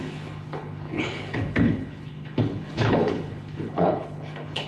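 Car radiator with its plastic fan shroud being worked up out of the engine bay by hand: a string of irregular clunks, knocks and short scrapes of plastic and metal against the surrounding parts, the loudest about four seconds in and near the end.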